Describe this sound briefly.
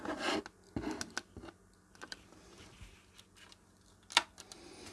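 Handling noise from a Sinclair ZX81's circuit board being pressed and shifted into its plastic case.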